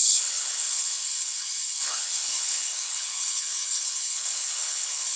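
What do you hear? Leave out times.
Plate rolling machine running as a sheet-steel concrete mixer drum cone is worked through its rollers, giving a loud, steady metallic hiss.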